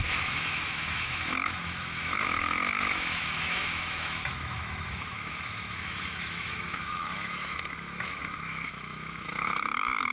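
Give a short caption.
Motocross dirt bike engine heard from the rider's helmet camera, opening up hard and easing off in turn through the lap.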